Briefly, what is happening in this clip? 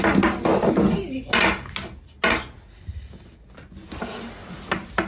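Long thin wooden rolling pin rolling dough out on a wooden tabletop, with sharp knocks of the pin on the table.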